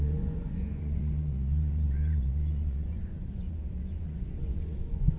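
Low, steady rumble of a diesel locomotive slowly fading as it draws away, with a couple of short chirps over it.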